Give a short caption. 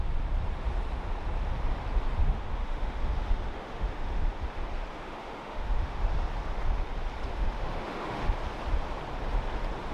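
Small waves breaking and washing up on a sandy shore: a continuous surf hiss that swells several times as waves come in. Underneath is a low, gusting wind rumble on the microphone.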